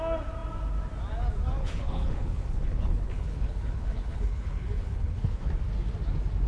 Mitte, Berlin, Germany - Berlin Mitte Fussballtraining
Fußball-training in Berlin Mitte.